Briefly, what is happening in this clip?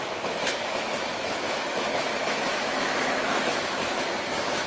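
Meter-gauge passenger train passing at speed.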